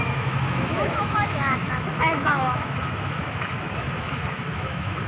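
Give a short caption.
Steady traffic noise from cars running and moving slowly through a mall's drop-off forecourt, a continuous low engine hum under a wide hiss.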